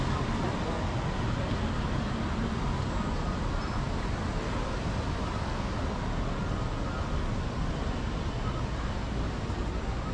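Steady city traffic noise, a low rumble with no single event standing out.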